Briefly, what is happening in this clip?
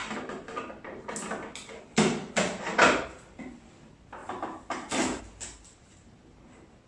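Blue shipping tape being peeled off a new Epson EcoTank printer's white plastic casing, heard as irregular short rasps and clicks with pauses between them.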